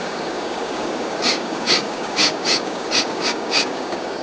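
A dog sniffing along the ground: a run of about eight short, quick sniffs starting about one and a half seconds in, over a steady rushing of wind.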